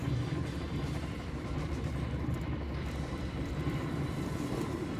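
Fishing boat's engine running with a steady low drone as the net is hauled in.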